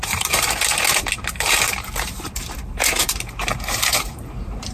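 Small paper fast-food bag crinkling as it is handled, in a string of short rustles that thin out after about four seconds.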